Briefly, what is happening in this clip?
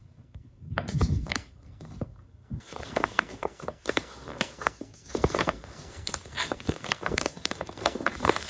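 Paper packaging rustling, crinkling and tearing as a clothing delivery box is unpacked: the sticker sealing a white paper wrap is peeled off and a folded dress is lifted out. The sound comes as irregular clusters of rustles and crackles, with a couple of short lulls.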